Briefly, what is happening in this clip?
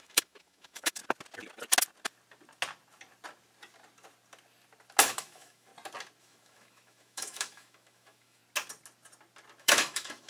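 Plastic snap-fit clips of an LCD monitor's front bezel clicking and cracking as the frame is pried apart by hand: a string of sharp snaps.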